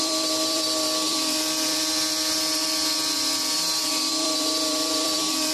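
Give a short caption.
DeWalt DWP-611 router spindle on an X-Carve CNC machine running steadily while a 1/8-inch two-flute carbide endmill takes shallow dry roughing passes in 6061 aluminum.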